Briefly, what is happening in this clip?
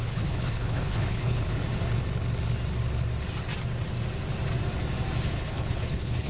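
Truck's diesel engine idling steadily, heard from inside the cab.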